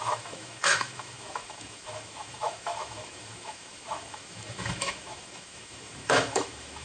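Small handling noises on a wooden workbench as a mains plug is pulled from a switchboard socket and put down. There is a sharp click about half a second in, faint scattered ticks, and a louder double click near the end.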